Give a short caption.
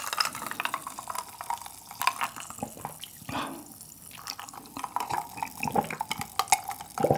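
Close-up mouth sounds of a man drinking water from a glass: repeated gulps and swallows with small wet clicks.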